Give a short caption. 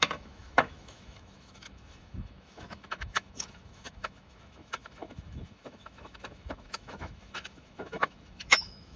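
Irregular metallic clicks and clinks of a T-handle socket wrench on the engine housing of a STIHL FS250 brush cutter as its screws are worked loose.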